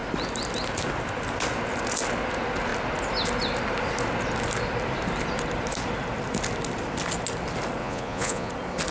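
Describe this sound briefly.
Footsteps crunching on a gravel path: an uneven run of short, crisp crunches, some much sharper than others, over a faint outdoor hiss.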